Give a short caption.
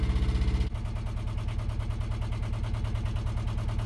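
Narrowboat's marine diesel engine running with an even, rhythmic beat after an oil and filter change, while the new filters are checked for leaks.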